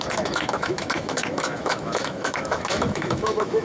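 A small group of people clapping by hand: sharp, irregular claps several a second that thin out near the end, with voices faintly underneath.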